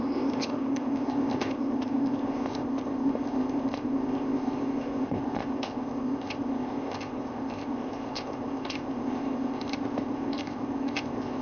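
Close mouth sounds of a man chewing a bite of a barbecue burger with onion rings: many small wet clicks, with a sharper click about five and a half seconds in. A steady low hum runs underneath.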